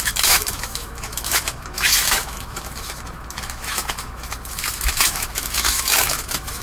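Foil wrappers of Panini Prizm basketball retail card packs being torn open and crinkled by hand, in irregular bursts of crackling.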